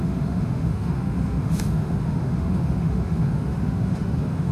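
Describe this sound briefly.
Steady low rumble of engine and airflow noise heard inside the cabin of an Airbus A330 on approach to landing, flaps extended. A few faint clicks come through now and then.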